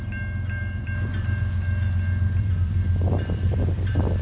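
Approaching freight train's lead diesel locomotive rumbling louder and louder as it nears, while a grade-crossing bell rings in quick repeated strokes. Rough rushing noise builds near the end as the train draws close.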